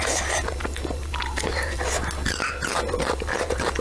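Close-miked chewing of enoki mushrooms in chili oil: a run of wet mouth clicks, smacks and soft crunches, thickest in the second half.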